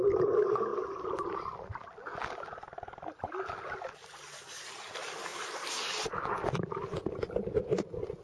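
Person exhaling a stream of bubbles with his face underwater, heard as a muffled droning gurgle through a waterproof camcorder. Around four seconds in, the camera breaks the surface and there is bright splashing and dripping water for about two seconds. It then goes under again, with muffled underwater gurgling and clicks.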